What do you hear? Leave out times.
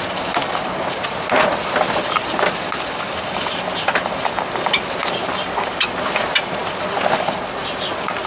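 Caged cockatiels making soft chirps, with about six sharp clicks and taps scattered irregularly through it.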